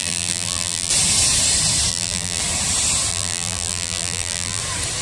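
Twin rear-mounted turbofan engines of a business jet running at taxi power, heard as a steady high hiss over a low rumble. The hiss slowly fades as the jet turns and moves away.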